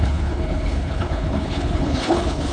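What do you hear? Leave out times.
Heavy truck engine running close by with a steady low drone.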